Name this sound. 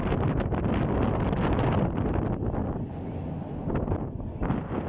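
wind noise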